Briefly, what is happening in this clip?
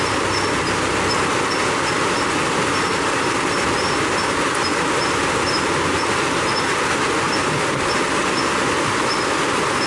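Mountain creek rushing over rocks, a steady even wash of water. A thin, high-pitched, broken chirping runs through it almost throughout.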